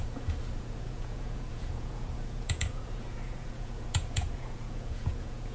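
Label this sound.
computer mouse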